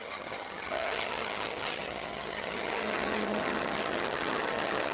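Grain hopper cars rolling past close by, with wheels clicking over the rail joints. From about two and a half seconds in, a diesel-electric locomotive placed in the middle of the train passes with a steady engine drone.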